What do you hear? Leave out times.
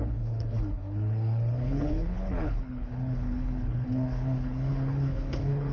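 Alfa Romeo 4C's turbocharged 1.75-litre four-cylinder engine under hard acceleration, heard from inside the cabin. The engine note climbs.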